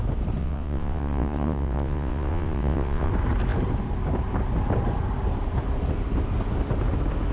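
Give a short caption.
Heavy wind buffeting the microphone of a car at track speed, with the Audi S5's engine running underneath.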